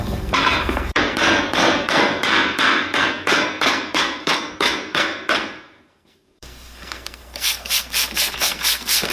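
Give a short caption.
Hand rasp filing the stacked leather heel and sole edge of a boot.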